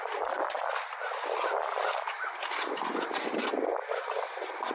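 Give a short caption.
Cardboard boxes and plastic packaging being shifted and rummaged through, with a run of light rustles, scrapes and small knocks.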